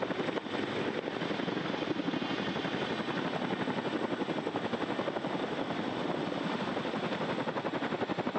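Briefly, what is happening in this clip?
Boeing MH-47G Chinook tandem-rotor helicopter landing: a steady, loud rotor beat over the high whine of its twin turboshaft engines.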